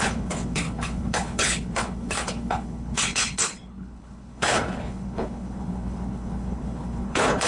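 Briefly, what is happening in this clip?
A utensil stirring tomato sauce in a stainless-steel saucepan, knocking and clinking against the pot's metal sides and rim in a run of sharp taps, over a low steady hum.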